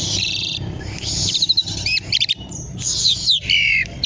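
Pied starling (jalak suren) singing: a fast buzzy trill, then a run of quick chirps and falling whistled notes, over a low steady hum.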